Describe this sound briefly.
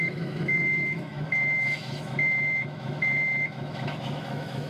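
Servonaut sound module in an RC Scania R620 tractor unit playing its diesel truck engine sound through the model's speaker, the engine note rising and falling as the truck drives.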